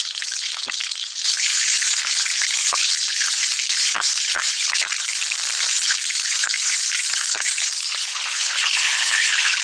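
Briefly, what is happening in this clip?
Pork steaks frying in fat in a black pan over an open fire: a dense, steady sizzle and spatter.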